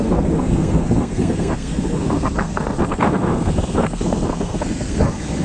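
Strong wind buffeting the microphone as a steady low rumble, with sea surf washing on the beach beneath it.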